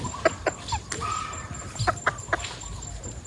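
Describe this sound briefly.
Chickens giving a few faint, short clucks, with several sharp clicks in between.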